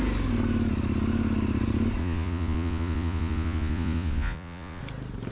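Adventure motorcycle engine revving hard as it climbs a rough off-road section, the pitch rising and falling with the throttle. About four and a half seconds in there is a sharp click, and the engine then drops to a quieter running note.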